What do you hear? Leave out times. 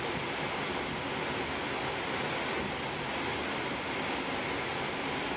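Steady rushing cockpit noise of a Boeing 777-300ER taxiing, an even hiss from the aircraft's ventilation and engines at taxi power.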